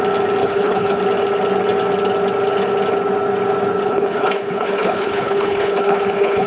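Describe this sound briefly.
Bench drill press running steadily with a constant motor hum, its bit boring holes through two stacked hardwood boards into a sacrificial board beneath.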